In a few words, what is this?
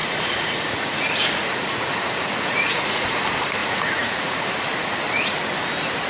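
insects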